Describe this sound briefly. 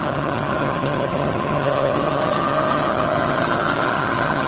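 Sur-Ron electric dirt bike's motor whining, its pitch rising and falling with speed, over tyre hiss on wet pavement.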